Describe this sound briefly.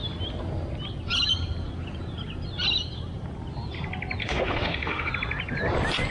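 Birds calling and chirping from the surrounding bush, including a repeated run of short chirps, over a faint low rumble. A few sharp clicks cut in.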